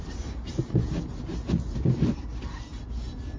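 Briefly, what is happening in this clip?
Green abrasive scouring pad rubbing over a rusty steel motorcycle engine guard, scrubbing off loose rust in uneven strokes, with several sharp knocks along the way.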